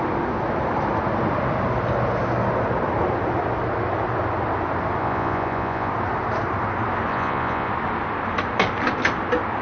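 Steady background hiss, then near the end a quick run of four or five sharp clicks and clunks: a 1967 Ford Mustang's door handle and latch as the door is opened.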